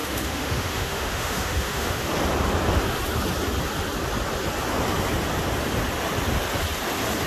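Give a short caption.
Sea surf washing and breaking against a rocky shore in slow swells, with wind buffeting the phone's microphone as a fluctuating low rumble.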